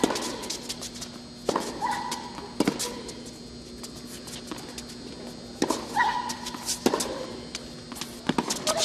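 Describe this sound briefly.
Tennis rally on an indoor hard court: repeated sharp racket-on-ball hits and footfalls, with short squeaks between them.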